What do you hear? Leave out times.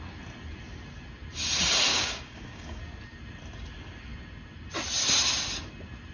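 Close, soft breathing.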